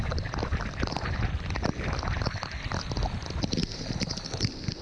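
Wind buffeting the microphone of a camera on a mountain bike ridden fast along a wet road in rain, over the hiss of tyres and spray. Through it runs a fast, irregular clatter of taps and knocks.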